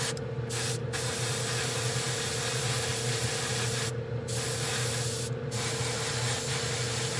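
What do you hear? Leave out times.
An airbrush spraying gloss black paint as the undercoat for a metallic finish.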